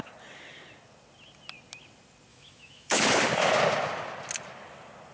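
A single shot from a Freedom Arms Model 83 .475 Linebaugh revolver about three seconds in, its report dying away over about two seconds.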